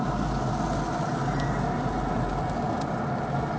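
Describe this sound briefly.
Camp Chef SmokePro SG30 pellet grill running: a steady hum from its fan, with a few faint ticks.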